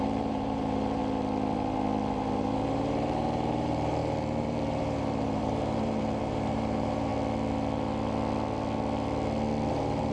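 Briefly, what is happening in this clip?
Paramotor engine and propeller running steadily at cruise power.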